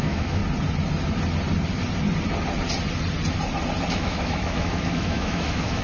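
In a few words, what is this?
vehicle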